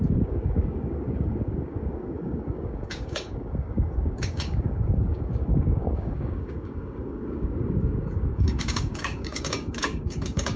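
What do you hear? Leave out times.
Hunter Berkeley ceiling fan running on high: a steady low rush of moving air.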